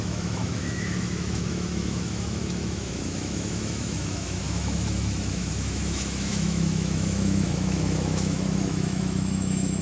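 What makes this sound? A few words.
engine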